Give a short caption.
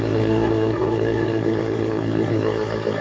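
Bullit Hero 125's small single-cylinder engine running under way on a gravel track.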